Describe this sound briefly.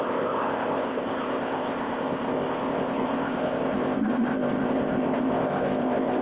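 Japanese diesel railcar engines (KiHa 58/KiHa 28 and KiHa 40 types) idling steadily, recorded through an early mobile phone's microphone.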